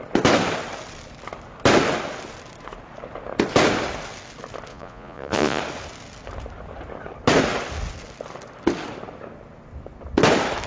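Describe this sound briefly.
25 mm consumer firework cake firing.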